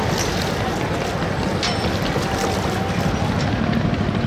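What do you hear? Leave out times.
Busy river ambience.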